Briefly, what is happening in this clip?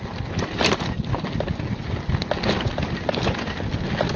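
Loaded cargo bike rolling over a bumpy cinder track: tyres crunching on the cinders and the bike and its load rattling, with irregular sharp knocks and clatters over a constant low rumble.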